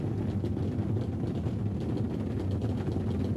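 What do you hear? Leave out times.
Several drag-racing motorcycle engines running together, revved up and down over and over, without a break.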